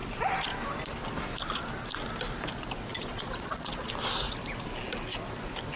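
Two people eating salted duck and rice: chewing and gnawing meat off the bone, with irregular sharp little clicks of chopsticks against porcelain rice bowls.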